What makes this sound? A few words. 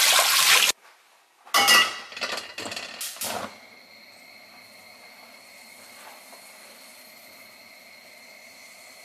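water tap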